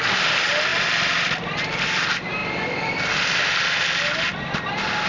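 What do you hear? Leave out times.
Takeuchi compact track loader with an FAE forestry mulcher head, running hard: two long bursts of loud grinding as the mulcher chews through wood and brush, with a rising whine between them over the steady engine drone.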